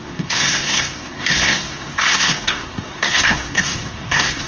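Glowing charcoal in a brick barbecue pit being raked and spread with a long metal tool. It comes as about five scraping strokes, roughly one a second. The coals have burned down and are being levelled for grilling.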